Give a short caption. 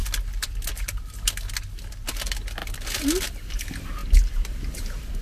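A clear plastic pastry bag crinkling in the hands and eating sounds.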